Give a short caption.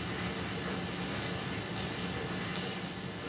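Ball bearing spun at very high speed by compressed air: a steady high-pitched whine over a broad air hiss, sounding like a jet engine.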